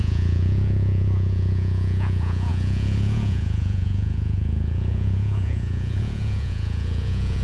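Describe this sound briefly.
BMW GS adventure motorcycle pulling away and being ridden slowly around a cone course.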